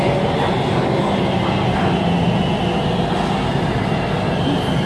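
BTS Skytrain car running along the elevated track, heard from inside the carriage as a steady rumble. A faint high steady tone joins about three seconds in.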